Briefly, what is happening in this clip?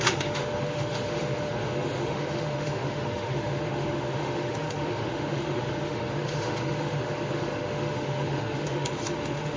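Steady machine hum, a low tone with a fainter higher one, with scattered light clicks and taps on top.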